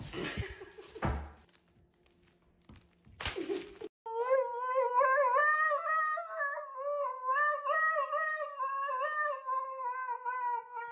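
A few knocks and thumps, then a husky howls: one long wavering howl lasting about seven seconds, then a short falling howl near the end.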